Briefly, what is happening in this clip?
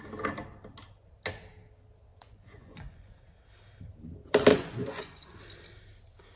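Steel mole grips (locking pliers) being clamped onto a brass compression fitting on copper pipe.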